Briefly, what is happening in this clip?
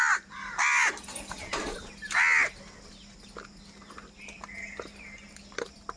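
A flock of house crows cawing.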